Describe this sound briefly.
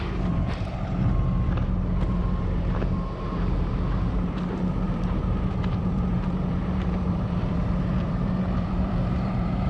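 Hino 338 truck's 260-horsepower diesel engine idling steadily.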